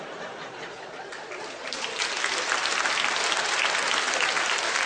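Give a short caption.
Theatre audience applauding.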